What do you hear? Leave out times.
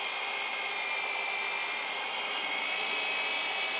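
Small sesame paste grinder, a colloid mill driven by an electric motor, running steadily with a high whine as it grinds sesame into paste.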